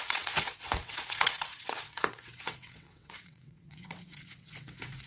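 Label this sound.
bubble wrap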